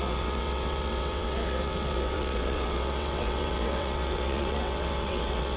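Steady hum of a glassblowing studio's furnace and burner blowers, running evenly with several held tones over a low rumble. Faint voices chatter underneath.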